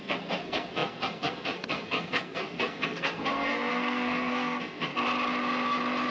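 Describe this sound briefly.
Norfolk and Western steam locomotive working, its exhaust beating in a fast, even rhythm with steady hiss.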